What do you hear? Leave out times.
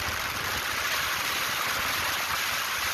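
Ultralight trike in flight: wind rushing over the microphone, with the trike's engine running steadily underneath.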